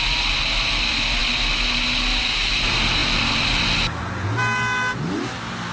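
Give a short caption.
Car engines at full throttle in a street race.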